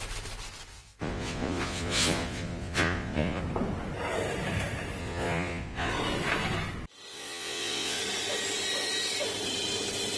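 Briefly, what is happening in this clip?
A hand file rasping back and forth over a walnut knife handle clamped in a bench vise, in quick repeated strokes, with a few abrupt cuts between takes.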